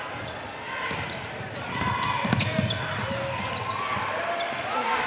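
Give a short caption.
Live game sound in a school gym: crowd voices and shouts, sneakers squeaking on the hardwood and the basketball bouncing.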